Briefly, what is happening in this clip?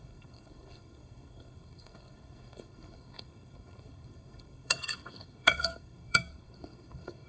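Metal spoon clinking and scraping against a ceramic bowl, in clusters of several quick strikes with quiet pauses between.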